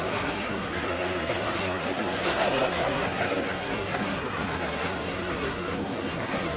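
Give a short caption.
Canadian Pacific double-stack intermodal well cars rolling past close by: a loud, steady rumble of steel wheels on rail, with occasional clicks from the wheels.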